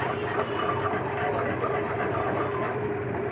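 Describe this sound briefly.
Wire whisk stirring milk in a steel pan, its wires clicking and scraping against the metal in quick, irregular strokes, over a steady hum.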